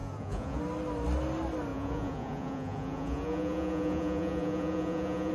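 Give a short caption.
Caterpillar 248 skid steer's diesel engine starting just after two short high beeps and idling.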